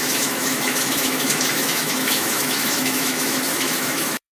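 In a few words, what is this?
water tap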